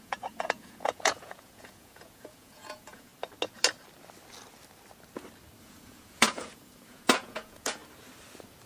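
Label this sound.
water pouring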